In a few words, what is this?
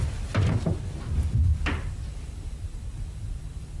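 footsteps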